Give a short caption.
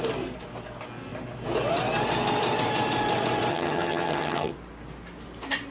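Brother L14 sewing machine stitching through dark fabric.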